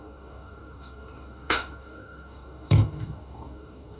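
A spice shaker and a glass sauce bottle handled over a mixing bowl: a sharp click a little under two seconds in, then a louder, heavier knock about a second later, with a few small taps after it.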